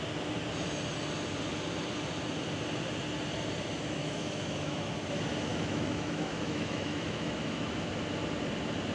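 Locomotive running steadily at close range: a loud, even mechanical roar with a steady hum under it.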